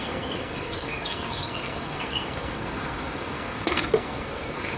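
A songbird singing a few short, high warbling phrases, then two sharp snaps about four seconds in, the louder one last, as the smouldering kindling catches alight and crackles.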